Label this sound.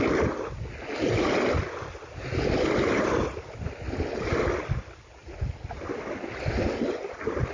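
wind and waves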